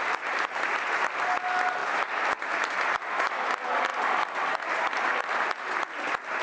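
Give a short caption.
Audience and fellow singers applauding.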